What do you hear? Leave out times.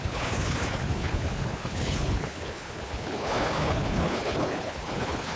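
Sea surf washing against a rocky shore, with wind rushing over the microphone.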